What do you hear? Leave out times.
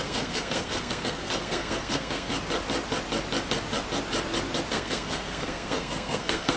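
Graphite pencil shading on hot-press watercolour paper.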